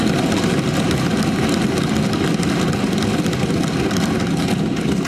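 Legislators thumping their desks in approval, a dense, continuous din of many rapid knocks mixed with voices, stopping just before the end.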